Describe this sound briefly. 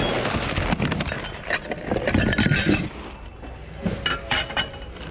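Hard secondhand items clinking and clattering as someone rummages through a bin of goods, a busy run of knocks and clinks.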